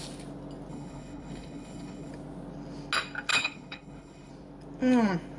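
A red glass plate set down on a granite countertop, clinking twice in quick succession about two and a half seconds in. A short falling hum from a voice follows about two seconds later.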